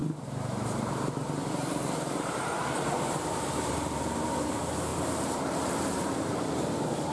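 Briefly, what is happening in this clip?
Turbofan engines of a twin-engine widebody airliner running at taxi power: a steady rushing sound with faint whining tones that drift slightly in pitch.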